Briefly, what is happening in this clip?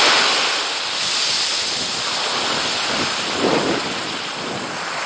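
Small waves breaking and washing up a sand beach.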